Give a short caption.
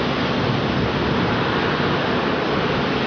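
Steady drone of heavy machinery engines running.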